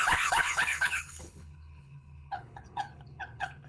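A man laughing hard: a loud run of rapid ha-ha bursts for the first second and a half. After a brief lull comes a string of short, high-pitched squeaky laugh pulses, about four a second.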